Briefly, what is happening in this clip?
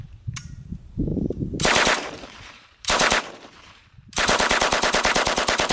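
Sten submachine gun firing 9mm on full auto: a string of short bursts.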